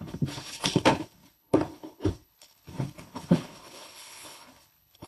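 Panels of a flat-pack IKEA bedside drawer unit being handled during assembly: a run of irregular knocks and bumps, then a short stretch of scraping.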